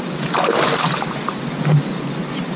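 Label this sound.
water splash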